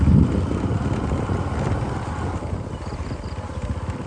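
An engine running steadily with a low, pulsing drone that grows gradually quieter.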